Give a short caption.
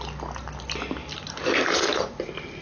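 Close-up eating sounds: wet chewing and lip-smacking as two people eat millet dhido with spicy chicken curry by hand.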